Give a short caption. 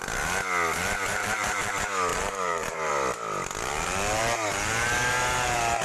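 Two-stroke chainsaw ripping a timber beam lengthwise.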